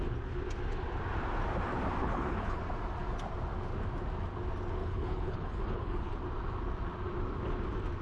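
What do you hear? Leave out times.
Wind rumbling on a bicycle-mounted action camera's microphone while riding, over a steady hum from the bike, with a few faint clicks.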